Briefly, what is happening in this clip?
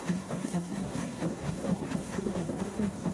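Steam locomotive working under load: a rhythmic chuffing of exhaust beats with steam hiss.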